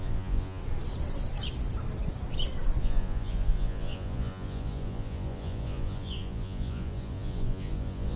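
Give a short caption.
Wild birds chirping and singing in short phrases.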